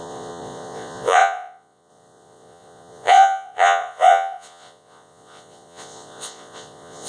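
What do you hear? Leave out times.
Siberian husky barking.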